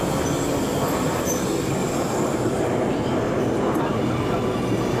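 Amsterdam GVB metro train pulling into the station and running along the platform close by, with a steady loud noise of wheels on rails.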